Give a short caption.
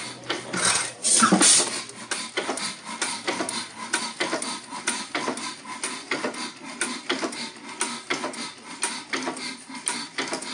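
4 HP Ohio sideshaft hit-and-miss engine running after restoration, coasting on its flywheels with a steady even clicking.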